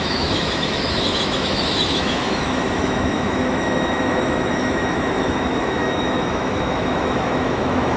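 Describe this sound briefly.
GWR Hitachi intercity express train rolling slowly past, slowing for a red signal, with a steady rumble of wheels on rail.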